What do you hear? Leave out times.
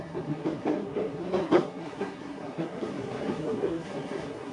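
Sotetsu 12000 series electric train picking up speed out of a station, heard from the driver's cab: a running rumble that grows louder, with wheels knocking over points and rail joints.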